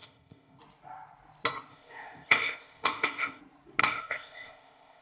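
Metal spoon clinking and scraping against a plate while scooping rice, about six sharp clinks over the first four seconds.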